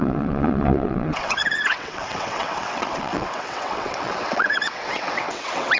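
Rushing whitewater of a fast, silty river, turning hissier about a second in. A few short high-pitched calls sound over it, one near the start and several near the end.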